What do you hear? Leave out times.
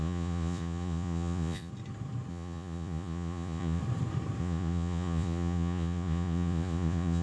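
Waste-oil burner firing the brick furnace: a steady roar of burning oil and blower air, with a thin steady whine running through it.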